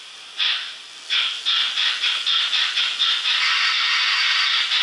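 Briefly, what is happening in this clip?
HO-scale DRG Class 44 steam locomotive model's DCC sound decoder playing steam exhaust chuffs.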